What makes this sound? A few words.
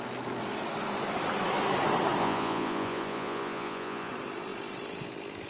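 engine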